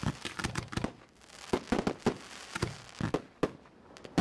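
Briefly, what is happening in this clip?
Aerial fireworks display firing in quick succession.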